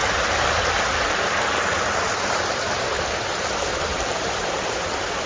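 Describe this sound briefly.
Spring-fed mountain stream running over rocks in a small cascade.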